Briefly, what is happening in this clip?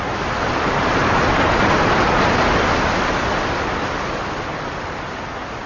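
Ocean surf: small waves breaking and washing up onto the beach.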